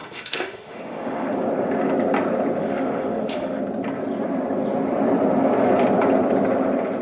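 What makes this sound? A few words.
forge blower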